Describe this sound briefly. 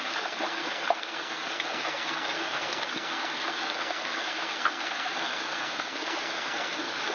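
Shallow water of a small rock-lined garden stream running and trickling over stones: a steady, even rush with a few faint clicks.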